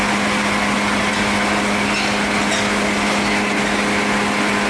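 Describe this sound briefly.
JR 103 series electric train heard from inside the car: a steady hum holding one low tone, over an even running rumble, with no rise or fall in pitch.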